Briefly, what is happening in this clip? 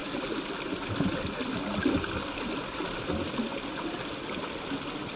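Shallow river water trickling and running over rocks.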